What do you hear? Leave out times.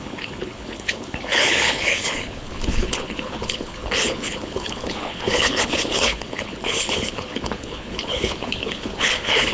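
Close-up eating sounds: a man chewing and slurping mouthfuls of stewed snakehead fish and rice in irregular bursts, with occasional sharp clicks of chopsticks against the bowl.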